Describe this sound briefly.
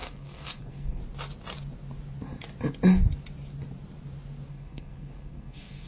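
Steel nib of a dip pen (a mapping pen) scratching across watercolour paper in short, irregular strokes as it draws ink lines.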